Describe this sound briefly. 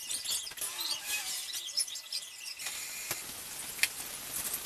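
Water from a garden hose running and splashing into a glass aquarium during a water change, coming and going in uneven stretches, with a few short squeaky sounds.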